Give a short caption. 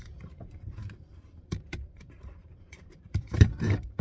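Handling noise inside a car: scattered clicks, knocks and light rattles of plastic parts as a headrest-mounted holder is fitted to the back of a front seat and a clear plastic storage box is handled.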